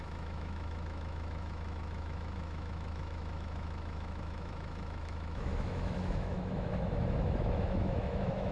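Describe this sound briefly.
Vehicle engine idling steadily.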